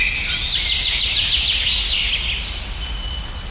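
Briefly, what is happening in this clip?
Birdsong.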